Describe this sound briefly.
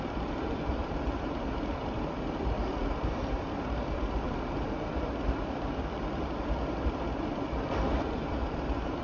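Steady low rumble of commercial kitchen ventilation and equipment.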